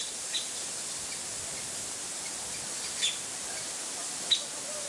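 Outdoor rural ambience: a steady high hiss with a few short bird chirps scattered through.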